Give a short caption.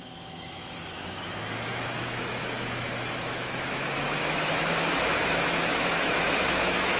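Spindle of a Mazak Quick Turn Nexus 350-II MSY CNC turning center spinning its three-jaw Kitagawa chuck.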